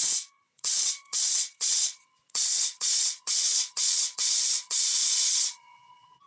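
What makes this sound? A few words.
web shooter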